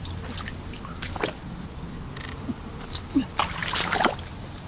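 Feet wading and sloshing through a shallow muddy stream, with a few sharp splashes about a second in and again around four seconds in.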